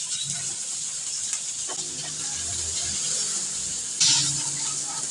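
Chopped tomatoes sizzling in hot oil in a wok with sautéed garlic and onion, a steady hiss that surges louder about four seconds in as the pan is stirred.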